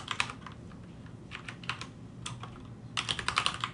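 Keystrokes on a computer keyboard: short runs of quick clicks separated by brief pauses, with the busiest run about three seconds in.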